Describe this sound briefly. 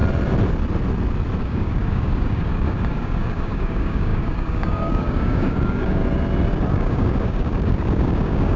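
Wind rushing over the microphone with road and engine noise from a BMW S1000RR sportbike's inline-four cruising at freeway speed, steady throughout.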